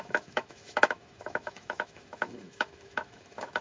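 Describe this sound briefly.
Hands pressing and patting a ball of stiff dough flat on a floured silicone baking mat.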